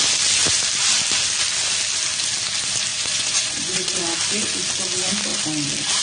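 Bread slice coated with semolina-and-yogurt batter frying in oil on a hot tawa griddle: a steady, dense sizzle, with a few light clicks as the slice is pressed down.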